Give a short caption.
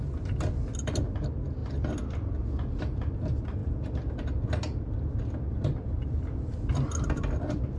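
Small clicks, taps and knocks of hands and tools working on sink drain and supply-line fittings under a cabinet, over a steady low hum.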